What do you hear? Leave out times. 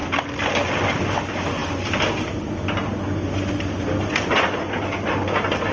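Excavator demolishing a fire-gutted timber-framed house: its diesel engine runs steadily while charred wood cracks and splinters under the bucket, with sharp snaps and crashes coming in clusters throughout.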